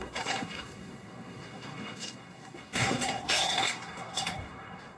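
A crash tailing off as a man tumbles to the floor among stacked cardboard helmet boxes. About two and a half seconds in come a second burst of sharp knocks and clinks and a short ringing tone, then a single click.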